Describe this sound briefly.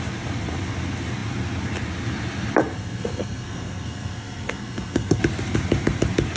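Hands patting and pressing soft wheat-and-bottle-gourd dough flat on a wooden cutting board: a couple of single sharp taps.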